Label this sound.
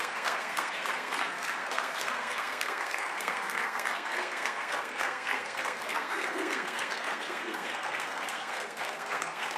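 applause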